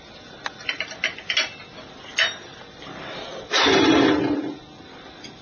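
Light clicks and taps of a metal utensil against a porcelain toilet bowl: a quick run of clicks early, one sharper click a little later, then a second-long rush of noise about four seconds in.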